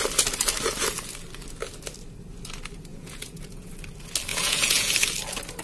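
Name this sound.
potting substrate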